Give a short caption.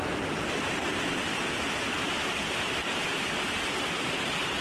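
Shallow rocky stream rushing and splashing over stones, a steady water noise.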